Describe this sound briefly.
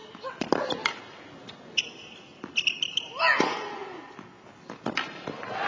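Tennis rally on a hard court.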